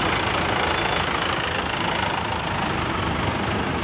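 A vehicle engine running steadily at idle.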